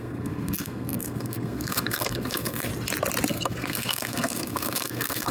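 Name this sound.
plastic wrapper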